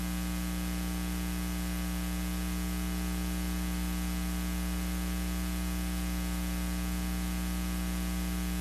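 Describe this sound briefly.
Steady electrical mains hum over a constant hiss.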